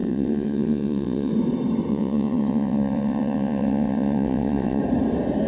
Sound effects > Other
LPG high heat furnace
High-heat LPG furnace operating at temperatures above 1000˚C. This audio was recorded using a ZOOM H2essential recorder.